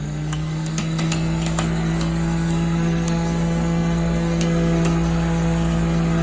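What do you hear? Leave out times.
Mueller centrifugal juicer's motor running with a steady whir as greens are pushed down the feed chute, with a few faint ticks.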